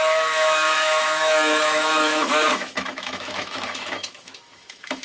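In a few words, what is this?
stick blender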